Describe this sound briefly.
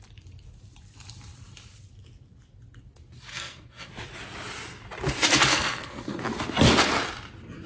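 Small scissors snipping into the rubber necks of filled balloons, with rubbery squeaks and crinkling as the balloons are handled.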